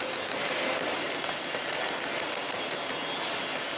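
Light, irregular clicking, several clicks a second, of small metal nuts being twisted off the bolts of a plastic junction box by hand.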